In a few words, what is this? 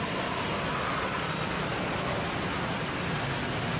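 traffic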